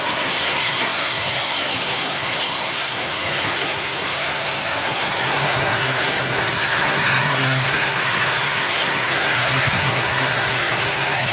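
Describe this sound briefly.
Model trains running on a layout, among them a Bm 4/4 diesel shunter model pulling freight wagons.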